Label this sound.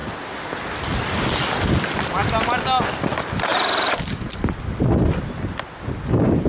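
airsoft gun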